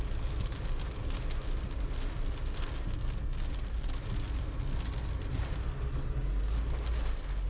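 Rain falling on a car's roof and windscreen, heard from inside the cabin as a steady patter of many small drop ticks, over the low rumble of the car driving on a wet road.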